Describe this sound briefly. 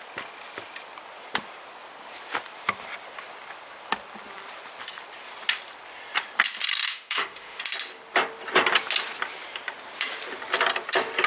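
High-lift jack being worked.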